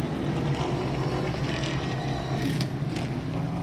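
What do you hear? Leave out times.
Late model stock cars' V8 engines running in a steady low drone as the field circles the asphalt oval at caution pace behind the pace truck.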